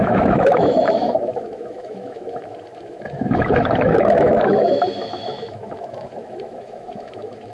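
A scuba diver's regulator underwater: two long bursts of exhaled bubbles, one at the start and one about halfway through, with quieter breathing noise between them.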